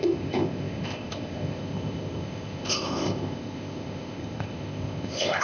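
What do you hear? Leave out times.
Metal spoon scraping and clinking against a metal kadai while cooked food is lifted out onto a plate, with a handful of sharper clinks.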